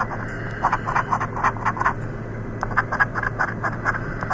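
Scratch-off lottery ticket being scratched by hand in short rasping strokes, about three a second, with a pause of under a second about two seconds in before the strokes resume.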